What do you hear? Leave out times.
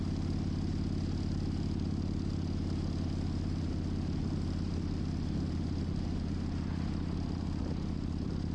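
Harley-Davidson motorcycle's V-twin engine running steadily at cruising speed, heard from the moving bike.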